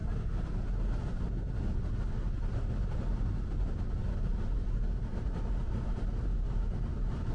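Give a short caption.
A bus running at speed on a highway.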